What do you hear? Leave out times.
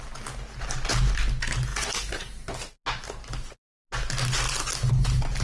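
A cardboard hobby box of 2017-18 Upper Deck Series 1 hockey cards being opened, and its foil card packs lifted out and stacked by hand. The sound is irregular crinkling and rustling with some tearing and sharp taps, cutting out to silence a couple of times.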